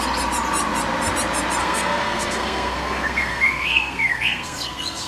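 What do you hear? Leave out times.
Great tits calling.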